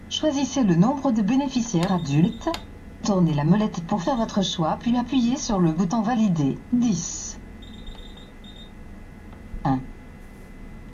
Taking a train ticket to the automatic machine, after coming back from the platform to Chartres.
Maintenon, France, July 2016